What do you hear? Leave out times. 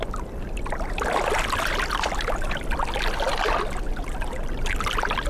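Small waves lapping and splashing against rocks at a lake's edge, in irregular little splashes.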